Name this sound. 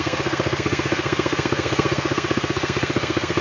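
motorcycle engine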